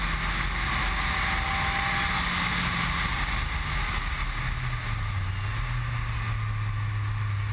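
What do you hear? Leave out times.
Ford Escort RS Cosworth's turbocharged four-cylinder engine running hard at speed on track, over wind and tyre noise. Its note dips and climbs again several times.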